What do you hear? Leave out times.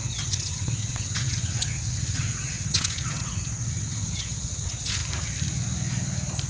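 Outdoor ambience of a steady, high-pitched insect drone.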